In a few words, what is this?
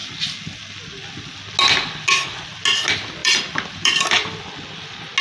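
spoon and pot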